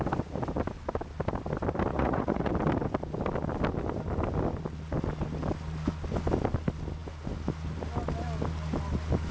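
Wind buffeting the microphone over open water, with choppy waves splashing irregularly. About halfway through, a steady low engine hum from a motorboat joins in underneath.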